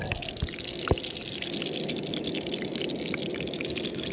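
Hot cooking oil bubbling and crackling around a whole pricked lime in a wok, a steady stream of small pops as the lime's moisture boils out.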